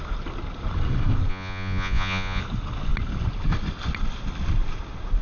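River water splashing and sloshing as a plastic bucket is dipped into the shallow river and people wade through it. Two sharp clicks about a second apart near the middle.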